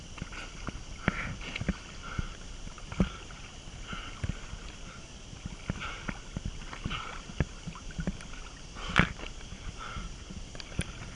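Water splashing and lapping from a swimmer's one-armed strokes, close to a microphone held at the water's surface: irregular small splashes and clicks, with one sharper splash or knock about nine seconds in.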